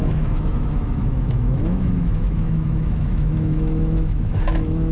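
Toyota MR2 AW11's 4A-GE four-cylinder engine running on the road, heard from inside the cabin, its note rising about two seconds in. A single sharp click comes near the end.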